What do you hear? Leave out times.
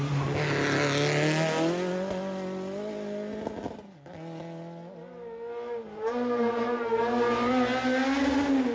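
Historic competition cars driven hard, engines revving up and dropping back again and again with gear changes. The sound comes in three loud stretches.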